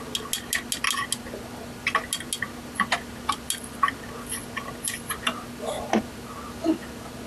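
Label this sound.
rubber pads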